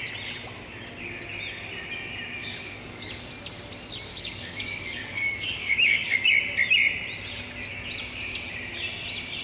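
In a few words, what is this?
birds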